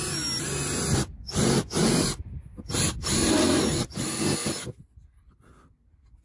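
DeWalt cordless drill with a step drill bit cutting through a Sprinter van's sheet-metal roof, running in three spurts with short pauses and stopping about four and a half seconds in.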